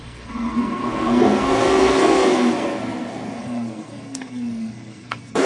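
Graphtec CE5000-60 vinyl cutter's carriage and feed motors whirring, the pitch sliding up and down as the head moves, after the cutter is taken off pause. Near the end, a short loud burst of noise.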